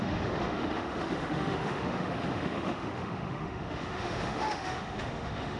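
Wooden roller coaster train running along its wooden track: a steady rumble with rapid clacking from the wheels, easing slightly about halfway through.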